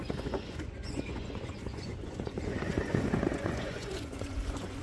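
Tyres of a 1/10-scale Traxxas TRX4 RC rock crawler scrabbling for grip on rock and loose gravel as it tries to climb a steep face, with many small clicks and crunches of stones.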